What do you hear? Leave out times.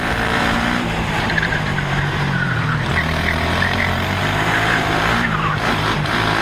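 KZ shifter kart's 125cc two-stroke engine running hard through a lap. Its pitch climbs and drops in steps over and over as it is worked up and down through the gears.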